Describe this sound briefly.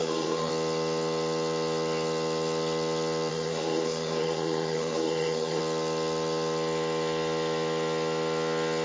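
A mini 12-volt airbrush compressor is switched on with a click and runs steadily with no hose attached. It gives a constant electric hum with a buzzy whine on top, measured at about 73 decibels.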